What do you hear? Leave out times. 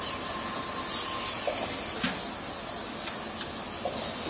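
Valve bag packing machine running: a loud, steady hiss with a machine hum underneath and scattered clicks and knocks.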